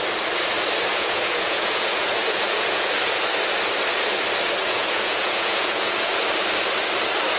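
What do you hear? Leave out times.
Murchison Falls: the Nile plunging through a narrow rock gorge, a loud, steady rush of falling water.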